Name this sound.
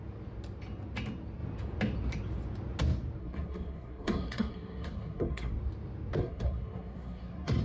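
power tool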